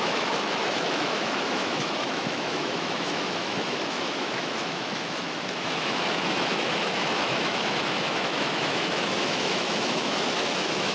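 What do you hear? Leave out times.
Steady rush of running water.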